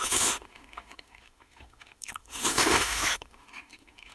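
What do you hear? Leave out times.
Close-up eating sounds of a person chewing spicy braised chicken with glass noodles, with three loud slurps of the noodles.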